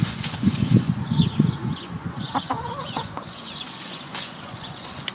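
Domestic hen clucking in short low notes, then giving a brief wavering call about two and a half seconds in. Small birds chirp faintly behind it.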